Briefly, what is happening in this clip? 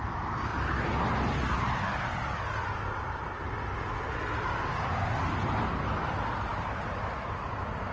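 Steady noise of highway traffic.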